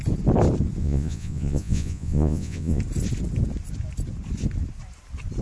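Wind buffeting a phone's microphone outdoors: a deep rumble that swells in gusts about every two seconds, with light scattered ticks.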